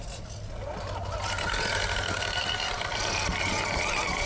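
Fusion SE 1800KV brushless motor and geartrain of a Traxxas TRX4 RC rock crawler whining as the truck drives. The whine builds in about a second in and wavers in pitch with the throttle.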